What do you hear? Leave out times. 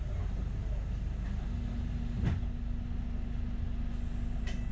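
London bus in motion: a constant low rumble of engine and road.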